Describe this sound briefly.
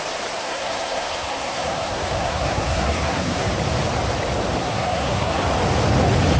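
Steady, quiet rain-like ambient noise.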